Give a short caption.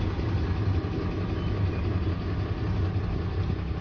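2005 Ford F-150 pickup's engine idling steadily, heard from inside the cab.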